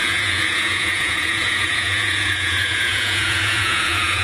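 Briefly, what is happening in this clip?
Jet airliner engines running with a steady rush and a high turbine whine over a low hum.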